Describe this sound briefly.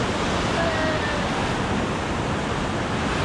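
Whitewater rapids rushing around an inflatable raft, a loud, steady, dense rush of churning water close to the microphone.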